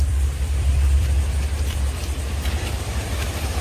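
Wind buffeting the camera microphone: a steady low rumble that wavers in strength.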